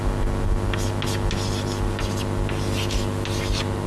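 Chalk writing on a chalkboard as an equation is written out: faint, scattered short taps and scratches of the chalk, several a second.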